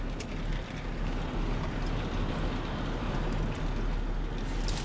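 Steady low rumble of a car driving slowly, heard from inside the cabin: engine and road noise with no change in pace.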